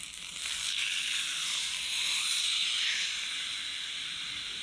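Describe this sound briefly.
Meat sizzling in hot fat in a steel frying pan over a small wood-burning camp stove.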